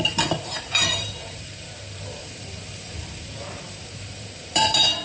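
Rava dosa frying with a faint steady sizzle in oil in a non-stick pan, broken by sharp metal clinks of a utensil: a few about half a second in and two louder ones close together near the end.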